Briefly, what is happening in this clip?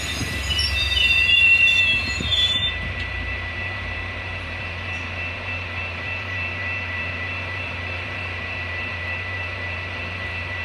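Metra commuter train's bilevel coaches rolling slowly past and braking to a halt.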